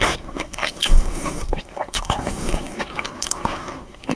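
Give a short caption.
Syrian hamster chewing a mealworm held in its paws.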